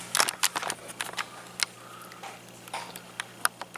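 Irregular clicks and light knocks, a dozen or more, from handling, over a steady low electrical hum.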